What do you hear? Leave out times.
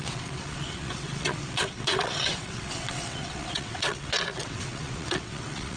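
Claw hammer driving nails through thin wooden floor planks into a cage frame: dozens of sharp knocks at an uneven pace, often in quick runs of two or three, over a steady low hum.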